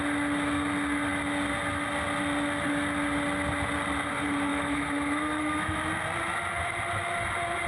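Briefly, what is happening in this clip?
Jet boat's motor running hard at a steady pitch with water rushing past.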